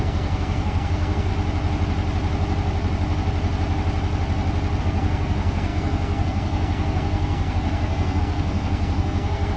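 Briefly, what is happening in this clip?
Hoover DXOA69HC3B front-loading washing machine running with a steady low hum and even mechanical drone, unchanged throughout.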